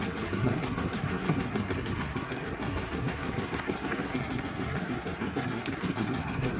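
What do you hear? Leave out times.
Two-wheel walking tractor engine idling steadily.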